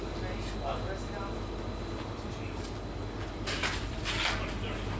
Burgess Road, Southampton, UK - 054 Shopping hum